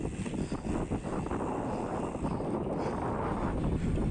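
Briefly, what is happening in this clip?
Wind buffeting the microphone of a road bike riding fast, over the steady rumble of its tyres on a concrete road.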